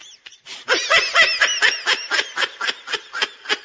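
A person laughing in a long run of quick, even 'ha' pulses, about six a second, starting about a second in and fading away near the end.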